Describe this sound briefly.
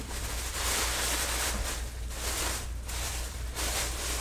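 Paper packaging rustling and crinkling as an item is unwrapped by hand, in uneven bursts over a steady low hum.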